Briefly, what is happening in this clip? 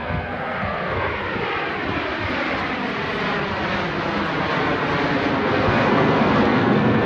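CT-114 Tutor jets of the Snowbirds formation flying overhead, each powered by a single J85 turbojet.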